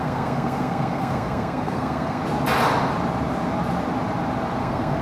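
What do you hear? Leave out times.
Steady mechanical hum of flow-loop lab equipment running, with a few constant low tones.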